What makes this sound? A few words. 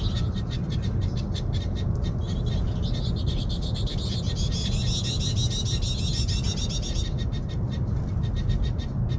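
animal chorus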